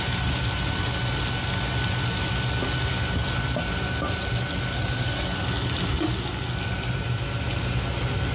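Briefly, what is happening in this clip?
Chopped green peppers sizzling in hot oil in a non-stick pot, stirred with a wooden spoon, with a few light knocks of the spoon against the pot.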